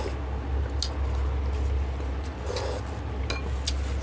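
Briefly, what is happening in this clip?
Eating at a table: scattered small clicks and clinks of a spoon against a glass dish and of fingers picking at food, with wet mouth sounds of chewing, over a steady low hum.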